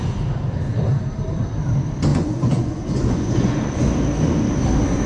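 Intamin launch roller coaster train rolling along its steel track, its wheels rumbling steadily, with a couple of sharp clunks about two seconds in.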